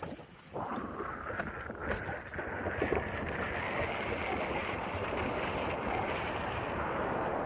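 Wind rushing over the microphone mixed with tyre noise from an electric unicycle rolling along a dirt trail. The noise steps up just under a second in and again near three seconds, then holds steady.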